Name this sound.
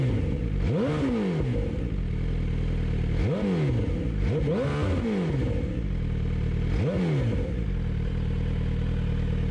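motorcycle exhaust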